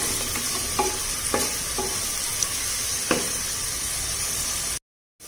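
Chopped onions frying in oil in a pressure cooker, with a steady sizzle and a few scrapes and knocks of a wooden spatula stirring them against the pot. The onions are being sautéed toward golden brown. The sound drops out for a moment near the end.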